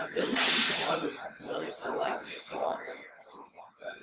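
A sharp knock from a handheld microphone being picked up and handled, about half a second in, with low voices talking.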